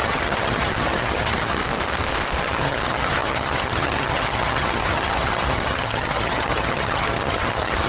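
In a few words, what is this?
rain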